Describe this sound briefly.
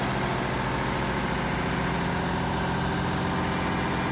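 A 2007 Cummins ISM 10.8-litre inline-six diesel running at idle with a steady clatter.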